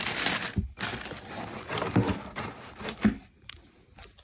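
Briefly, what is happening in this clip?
A cardboard shipping box being opened by hand, with tearing, scraping and crinkling of cardboard flaps and plastic packing wrap in irregular bursts.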